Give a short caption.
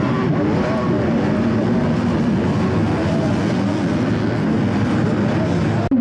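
Several 250 cc motocross bike engines revving on the track, their pitches rising and falling and overlapping.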